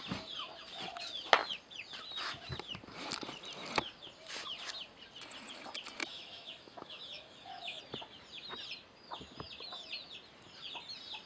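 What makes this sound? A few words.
chicken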